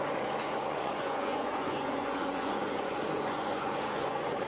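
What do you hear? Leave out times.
Loud, steady running of a motor vehicle engine close by, a constant hum under street noise.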